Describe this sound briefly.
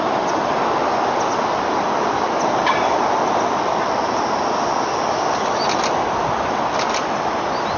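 Outdoor ambience.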